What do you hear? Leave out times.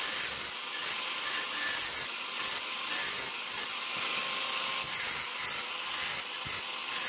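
Electric angle grinder grinding into the metal of a seized starter motor, throwing sparks.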